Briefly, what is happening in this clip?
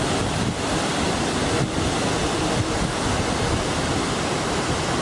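Steady, continuous rushing roar of Dunhinda Falls, a large waterfall plunging into a forested gorge.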